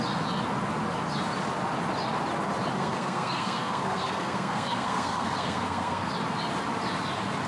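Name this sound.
bird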